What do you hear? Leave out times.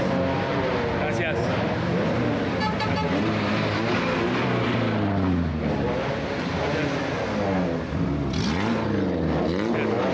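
Classic BMW 2002s with inline-four engines driving off one after another, their engine notes rising and falling over and over as they accelerate and shift gears.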